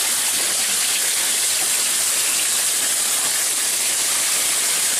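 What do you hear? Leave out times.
Small waterfall pouring over rocks and splashing steadily into a shallow rock pool: a continuous rushing hiss.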